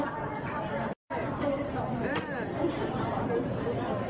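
Indistinct chatter of several voices talking at once, broken by a short total dropout to silence a little over a second in.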